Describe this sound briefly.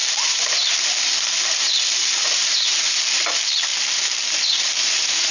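Chopped onion, spring onion, capsicum, green chilli, garlic and ginger sizzling in hot oil over a high flame in a nonstick frying pan.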